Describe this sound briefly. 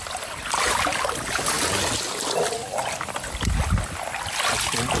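Shallow marsh water sloshing and splashing in irregular surges as a woven bamboo basket is scooped and dragged through the water and weeds by someone wading.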